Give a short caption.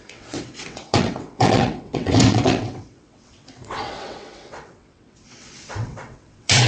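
A few handling knocks and clicks.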